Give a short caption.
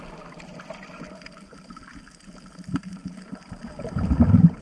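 Underwater sound heard through a submerged camera.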